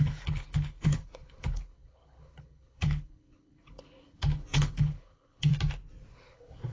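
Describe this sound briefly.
Typing on a computer keyboard.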